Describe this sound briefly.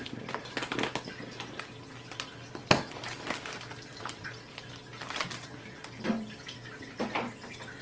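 Aquarium water circulating: a steady trickle and dripping over a low pump hum.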